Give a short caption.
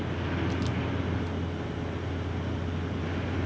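Outdoor traffic and engine noise, a steady wash of passing vehicles.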